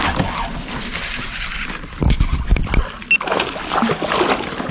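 Water splashing and sloshing beside a kayak as a hooked black bass is fought in to the boat, with a few heavy thumps about halfway through.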